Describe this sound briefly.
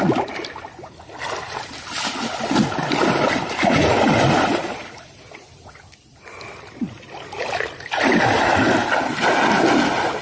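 Shallow water sloshing and splashing in four bouts with short pauses between them, from hands groping in the water for fish.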